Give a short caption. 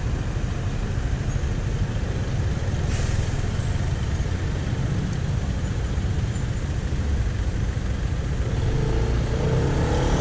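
City street traffic heard from a motor scooter waiting at an intersection.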